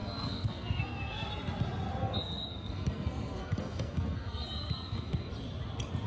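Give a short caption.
Indoor volleyball play on a hardwood gym court: sneakers squeaking in short high chirps, the ball being struck and bouncing, and players shouting calls, echoing in the large gym.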